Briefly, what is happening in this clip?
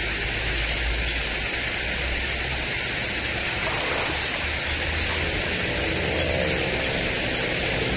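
Water rushing steadily in a shallow irrigation channel, with the splashing of a person bathing and wading in it.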